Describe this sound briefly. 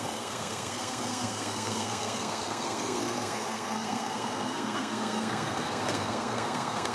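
Model HST (InterCity 125) train running on the layout's track: the steady whirr of its electric motor and wheels rolling on the rails.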